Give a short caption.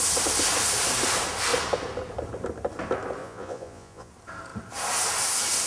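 Two long bursts of hissing pressurised air.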